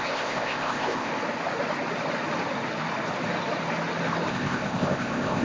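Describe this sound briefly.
Steady flowing water, an even rushing hiss that goes on without a break.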